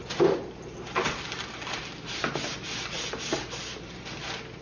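Wax paper crinkling and rubbing as it is handled and pressed by hand, a run of short rustles with the loudest about half a second in.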